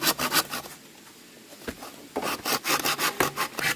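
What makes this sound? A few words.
scraping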